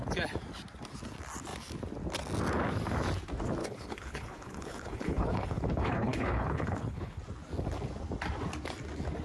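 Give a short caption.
Inline skate wheels rolling and scraping over concrete ramps and ledges, with scattered sharp clacks of grinds and landings. Wind buffets the microphone throughout.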